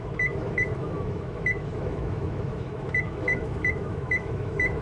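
Electric range's oven control panel beeping once for each press of the temperature key, about ten short high beeps in quick runs with a pause in the middle, as the oven setting is stepped up for preheating. A steady low hum runs underneath.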